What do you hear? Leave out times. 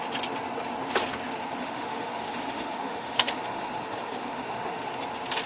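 Light handling noises of a leather bridle being wiped with a towel and of hands in a bowl of water: scattered small clicks and rustles over a steady faint hum.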